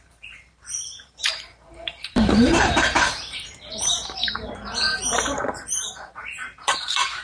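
Eating by hand from a steel plate: scattered small clicks and scrapes of fingers mixing rice and curry against the metal, with mouth sounds of chewing. The busiest stretch comes about two and a half seconds in, and a sharp click near the end is the loudest. Birds chirp in the background.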